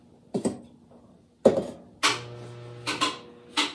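Glaze-fired ceramic ware knocking and clinking as pieces are set down and lifted from an electric kiln's shelf: a handful of light, hard knocks, with a short scraping, ringing slide of pottery on the shelf in the middle.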